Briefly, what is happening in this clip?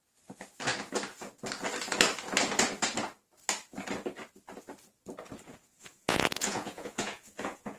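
Brown paper bag rustling and crinkling as a cat moves around inside it, in irregular spells of crackling.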